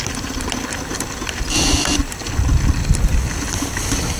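Wind rumbling on the microphone, swelling about two and a half seconds in, with several sharp clicks scattered through.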